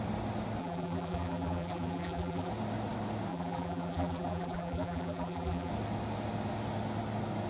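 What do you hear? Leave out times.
Diesel engine of a Vögele asphalt paver running steadily under paving work.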